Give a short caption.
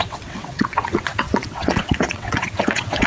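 Siberian husky mother licking and mouthing her newborn puppy: a steady run of wet mouth clicks and smacks.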